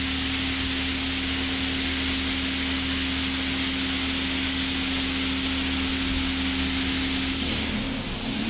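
Belanger Saber SL2 in-bay automatic car wash running: a steady hiss of high-pressure water jets spraying the car over a steady machine hum, which wavers in pitch near the end.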